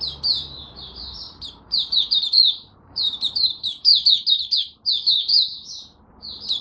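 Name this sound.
white-eye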